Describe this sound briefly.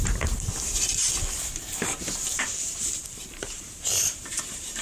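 Cloth rustling against the phone's microphone, with scattered clicks and knocks from hands and rope working at a metal balcony railing.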